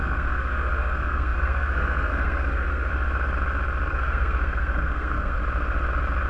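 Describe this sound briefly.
Paramotor engine and propeller running steadily in flight, an unbroken drone at constant pitch.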